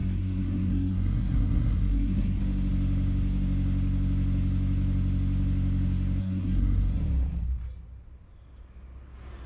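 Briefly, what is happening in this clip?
Honda S2000's four-cylinder VTEC engine idling steadily through an Amuse R1 Titan exhaust with a TODA header and decat pipe.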